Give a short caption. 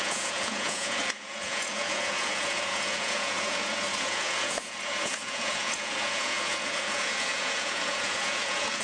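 Automatic bottle-capping machine and its slatted conveyor running: a steady, dense mechanical clatter, with short high hisses now and then.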